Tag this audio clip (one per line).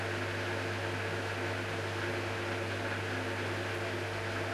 cycle
machine
rinse
soap
wash
washing
washing-machine
water